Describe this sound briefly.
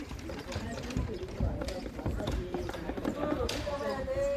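Indistinct voices of several people talking and calling, with a low rumble of wind on the microphone and a few sharp clicks.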